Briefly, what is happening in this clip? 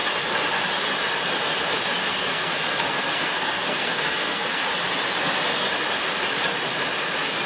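Long freight train of enclosed car-carrier wagons rolling past at speed: steel wheels on rail give a loud, steady rolling rush with a thin high ringing over it.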